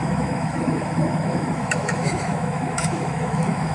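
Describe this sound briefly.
A metal spoon clicks against a plate several times.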